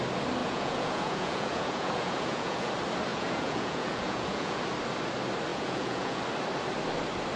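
North Sea surf breaking along the beach: a steady, even rush of water noise with no single wave crash standing out.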